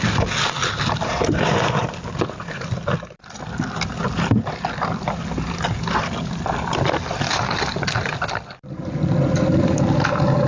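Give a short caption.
Crinkling plastic sheeting with scraping, clicking and wet sloshing as live crabs and shrimp are handled out of a trap.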